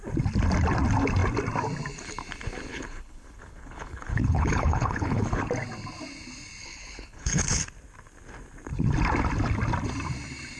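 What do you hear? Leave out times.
A scuba diver breathing through a regulator underwater.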